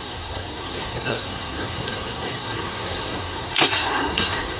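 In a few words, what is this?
compound bow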